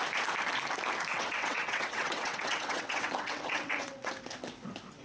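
A small group applauding, many hands clapping at once, thinning out and dying away near the end.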